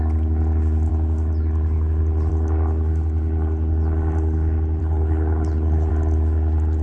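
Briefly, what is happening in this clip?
A steady motor hum that holds one even pitch without rising or falling, with faint light ticks scattered over it.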